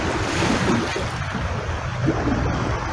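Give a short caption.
Small waves lapping on a rocky, cobbled shore, mixed with water trickling and splashing in a rock pool.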